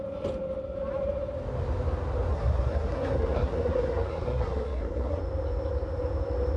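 Metre-gauge electric train running: a steady low rumble with a steady whine over it. A thinner, higher tone joins about four and a half seconds in.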